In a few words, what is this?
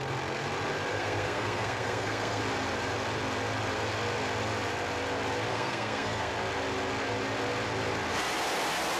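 drag car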